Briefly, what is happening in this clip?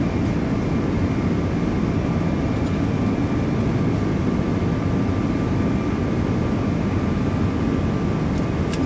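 Steady jet airliner cabin noise in flight: an even low rumble with a faint steady high whine over it.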